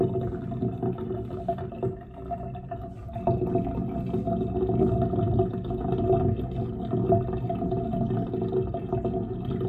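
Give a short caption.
Water splashing and dripping in a bathroom sink as a wet kitten is handled and rubbed in the basin, with a faint steady hum underneath.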